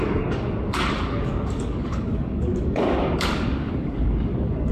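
Sharp slaps and thuds of rifle drill: hands striking a drill rifle and the rifle and boots meeting a hard concrete floor, ringing in a large hall. Three strikes, the loudest about three seconds in.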